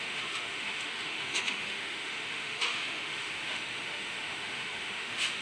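Several sharp metallic clicks and clinks from hand tools and parts being handled at a car's radiator support: a pair about one and a half seconds in, one a second later, and a quick cluster near the end, over a steady hiss.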